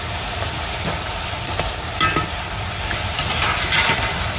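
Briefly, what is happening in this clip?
Mathri deep-frying in hot oil in a karahi, a steady sizzle.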